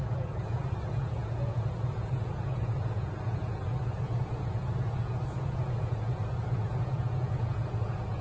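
Fire truck engine running steadily at the scene, a constant low drone with no change in pitch.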